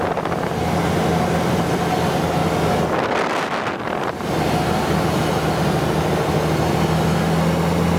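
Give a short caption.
Single-engine Cessna's piston engine and propeller droning steadily as heard inside the cockpit on final approach, with air rushing past.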